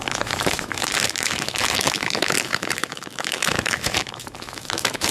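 Clear plastic bag of wax melts crinkling as it is handled, in bursts of crackling with a quieter stretch in the middle.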